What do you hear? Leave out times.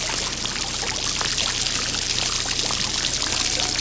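Rain falling steadily on puddles and wet ground: a dense hiss of many small drop ticks that grows gradually louder.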